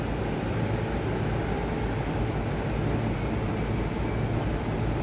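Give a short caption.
Electric commuter train running with a steady, even rumble.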